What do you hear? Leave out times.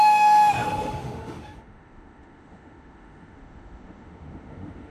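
Steam locomotive hissing steam.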